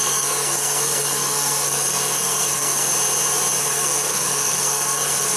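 Electric stand mixer running steadily, whisking cream and sugar into whipped cream. Its motor hum winds down with a falling whine right at the end.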